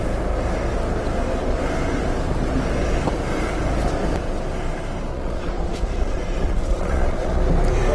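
Steady outdoor town-street background noise with a low rumble, and a single sharp click about three seconds in.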